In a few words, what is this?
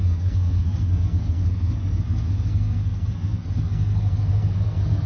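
truck engine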